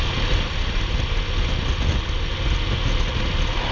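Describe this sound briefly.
2008 Yamaha Roadliner (XV1900) air-cooled V-twin running steadily at highway cruising speed, a constant low engine rumble mixed with wind and road noise.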